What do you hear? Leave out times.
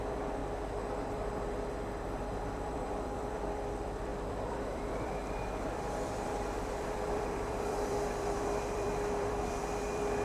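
Cast stretch film production line running: a steady machine drone with a constant hum.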